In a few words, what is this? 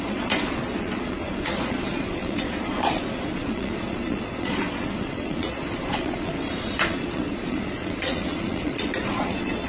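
spatula and pan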